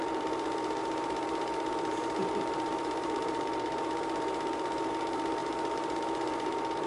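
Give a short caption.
Steady mechanical whir and fast, even clatter of a film projector running, with a constant whine.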